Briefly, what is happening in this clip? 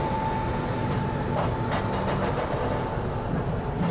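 Passenger train coach rolling slowly out of a station: a steady rumble of wheels on the track.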